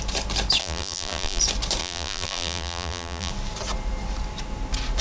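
Tarot cards being shuffled by hand: a quick run of papery flicks and clicks for about three seconds. Then a few softer taps as cards are drawn and laid down on the cloth.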